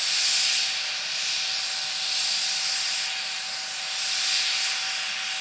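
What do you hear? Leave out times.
McDonnell Douglas MD902 Explorer helicopter's twin turboshaft engines running on the ground.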